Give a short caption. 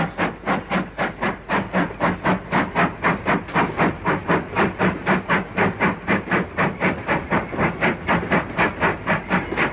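BR Britannia Pacific steam locomotive working a train of empty coal wagons.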